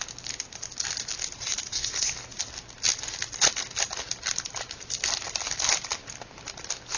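Wrapper of a 2002 Topps Total baseball card pack crinkling and tearing as it is pulled open by hand, a dense run of crackles with a few louder ones in the middle.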